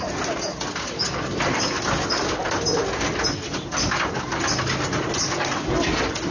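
A diamond dove pecking millet seed from a plastic feeder: a run of faint, irregular clicking taps of its beak against seed and feeder, several a second.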